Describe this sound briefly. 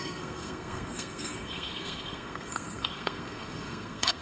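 Outdoor ambience: steady low background noise with small birds chirping on and off.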